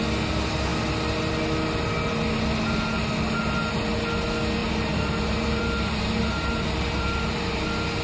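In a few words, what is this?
gantry crane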